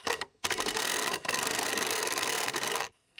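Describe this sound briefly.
A cordless drill and a cordless impact driver running in several separate bursts while drilling a pilot hole and driving screws through plywood into a chainsaw's plastic handle. It opens with a steady motor whine. Later runs speed up and slow down, and some carry the quick rattling clicks of the impact driver hammering.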